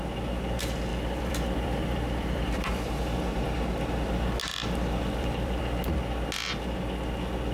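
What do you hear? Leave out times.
A steady low hum, with a few short sharp clicks and small scrapes as fine fishing line and small metal tackle such as a swivel are handled on a tabletop.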